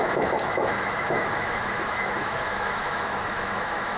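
A few faint small taps and ticks in the first second, from handling a soldering iron and a wired connector clamped in a bench vice, then quiet room tone.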